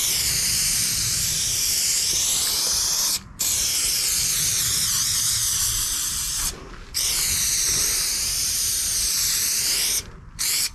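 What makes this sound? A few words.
spray paint can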